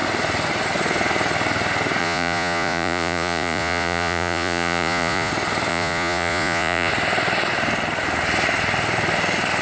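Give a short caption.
Airbus EC145 T2 helicopter running on the ground, its twin turboshaft engines giving a steady high whine over the turning rotor.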